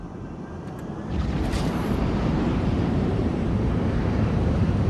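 Jet aircraft engines rumbling, swelling up sharply about a second in and then holding loud and steady, with a brief high hiss near two seconds.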